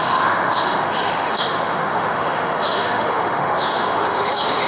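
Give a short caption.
Room ambience: many small birds chirping and twittering outside in quick, repeated short calls, over a steady even background noise.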